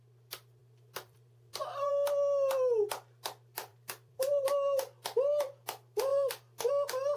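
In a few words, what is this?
clapping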